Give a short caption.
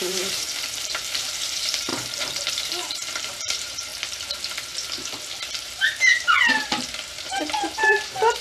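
Chopped onions sizzling in hot oil in an aluminium pot, stirred now and then with a wooden spoon.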